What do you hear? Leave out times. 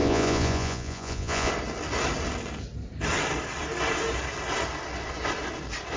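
A chain of matchsticks burning, the match heads flaring one after another in a run of fizzing hisses as the flame creeps along the row.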